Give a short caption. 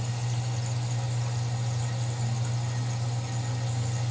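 Running aquarium equipment giving off a steady low electrical hum with a faint, even hiss above it, unchanging throughout.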